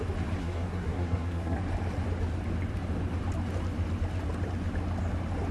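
Low, steady engine drone of inland tanker ships under way on the river, heading toward the listener.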